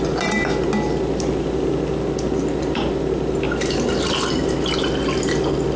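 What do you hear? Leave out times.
Lamp oil dripping and trickling through a small funnel into a plastic soda bottle.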